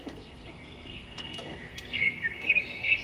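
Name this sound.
bird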